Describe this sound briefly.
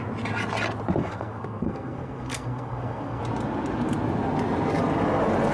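Scattered clicks, knocks and scrapes of hands handling metal parts and tools around a car's front wheel hub and brake caliper, with a sleeve brushing close to the microphone.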